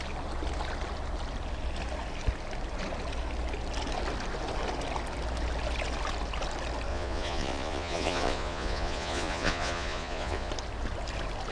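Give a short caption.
Harbour water lapping and trickling against the quay, a steady wash over a low hum.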